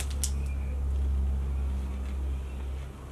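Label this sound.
hum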